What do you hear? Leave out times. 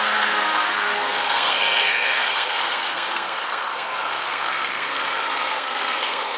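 A stream of small two-stroke moped engines buzzing as riders pass one after another, with each engine's pitch gliding up and down as it goes by.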